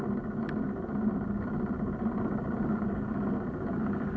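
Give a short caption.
Steady low hum and road noise of riding a bicycle, picked up by a bike-mounted camera.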